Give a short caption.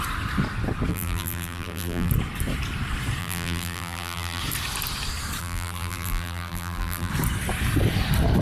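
Road traffic passing on a wide city road: a steady traffic noise.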